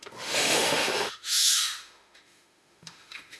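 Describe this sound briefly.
Plastic LEGO parts being handled and fitted together: irregular bursts of rubbing and scraping.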